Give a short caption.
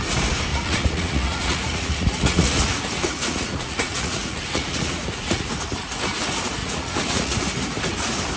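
Hazara Express passenger train running along the track: steady wheel-and-rail noise with a rapid, continuous clatter.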